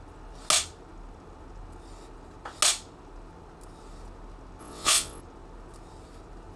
Sound effects > Objects / House appliances
OBJMisc-Blue Snowball Microphone, CU Clapperboard, Hits Nicholas Judy TDC
'And action!', Multiple clapperboard hits.